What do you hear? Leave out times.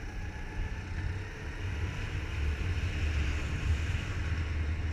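Go-kart engine heard from onboard, its pitch rising and falling as the kart accelerates out of and slows into corners, over a steady low rumble of wind on the microphone.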